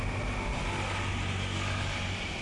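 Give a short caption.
City street traffic in the rain: vehicles running past with a steady hiss.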